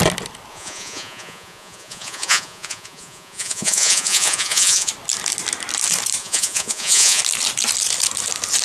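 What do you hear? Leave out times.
Foil Yu-Gi-Oh booster pack wrapper being torn open and crinkled by hand.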